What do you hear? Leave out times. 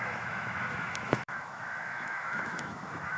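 A steady background chorus of bird calls, many overlapping calls at once. Under it are dull thuds of a horse's hooves on the sand arena, and a few sharp knocks.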